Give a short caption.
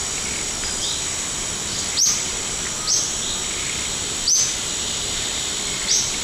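Outdoor forest ambience: a steady high insect drone.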